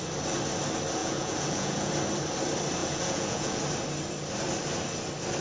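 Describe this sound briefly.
Steady outdoor background hum and hiss, unchanging throughout.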